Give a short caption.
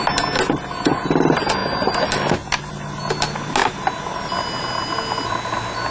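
A few sharp clicks and knocks over a faint steady hum.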